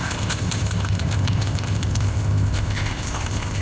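Plastic spoon stirring and mashing chickpeas in a thick coconut-milk sauce in a pot, giving soft, irregular clicks and scrapes over a steady low hum.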